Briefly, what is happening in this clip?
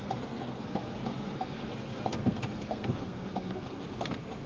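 Road and engine noise inside a moving car's cabin in the rain.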